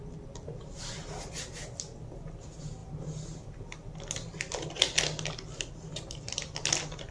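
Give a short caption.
Small plastic candy packets crinkling as they are handled, in several bouts of dense crackling.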